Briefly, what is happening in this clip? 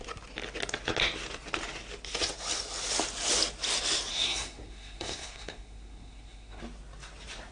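Large paper lyric-sheet inserts rustling and crinkling as they are handled and turned over.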